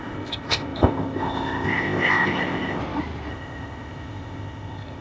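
Single-cylinder Bajaj Pulsar motorcycle engine running steadily while riding along, with a few sharp clicks about a second in.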